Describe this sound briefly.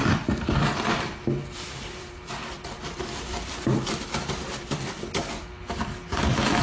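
Crispy chicharon (pork cracklings) being crushed in a plastic bag under a wooden rolling pin: irregular bursts of crunching and bag crinkling.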